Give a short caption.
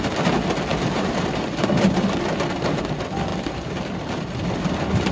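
Rain falling on a car's windscreen and body, heard from inside the car while driving: an even hiss of many small drop ticks.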